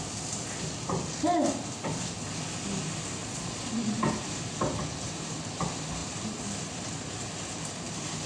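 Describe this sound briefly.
Eggplant frying in a pan with a steady sizzle, while a utensil stirs it and knocks against the pan several times.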